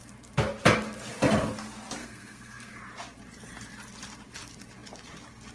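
Cookware clatter: a frying pan and metal tongs knocking three times in quick succession as the pan is handled and set aside, followed by a faint steady hum.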